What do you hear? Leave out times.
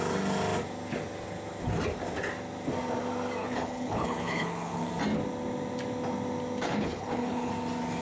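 Hydraulic concrete block-making machine running through its pressing cycle.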